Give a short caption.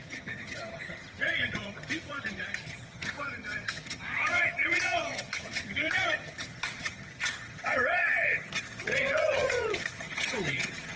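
Indistinct chatter of several walkers' voices, with footsteps and light clicks on a paved path.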